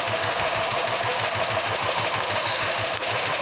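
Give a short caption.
Cowboy 71008 heavy-duty automatic pattern sewing machine running steadily, stitching a box-and-cross pattern through thick polyester sling webbing: a fast, even clatter of needle strokes.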